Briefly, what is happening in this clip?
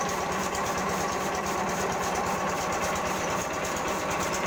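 Small stationary diesel engine running steadily with a fast, even beat, belt-driving a flywheel chaff cutter as it chops green fodder.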